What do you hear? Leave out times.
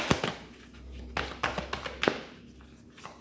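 A deck of tarot cards being shuffled and handled.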